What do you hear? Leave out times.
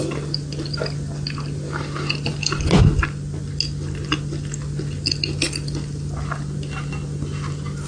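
Close-miked chewing and crunching of crispy fried breaded katsu, with small wet mouth clicks. A few low thumps come through.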